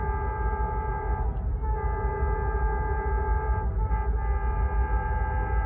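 Air horn of a Norfolk Southern freight locomotive sounding for a crossing: a long blast, a short break about one and a half seconds in, a second long blast, a brief dip about three and a half seconds in, then a further long blast that stops shortly before the end. A steady low rumble runs beneath it.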